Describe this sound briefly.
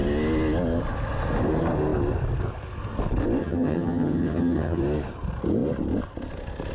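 Enduro dirt bike engine heard close up, revving up and down again and again as the bike is ridden over rough ground.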